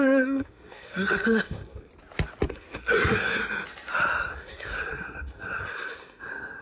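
A person breathing hard in a run of rasping breaths that fade over the second half. There is a short vocal sound at the start, and two sharp clicks a quarter second apart come just before the breathing.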